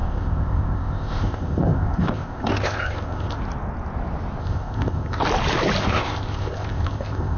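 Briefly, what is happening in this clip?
Water sloshing against a kayak under a steady low rumble of wind on the microphone. A few scattered knocks and splashes come through.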